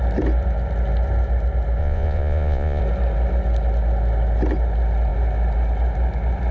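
Steady low rumble and rush of water flowing over a towed underwater camera's housing, with a faint steady hum from the towing boat carried through the water. Brief, slightly louder swishes about half a second in and again about four and a half seconds in.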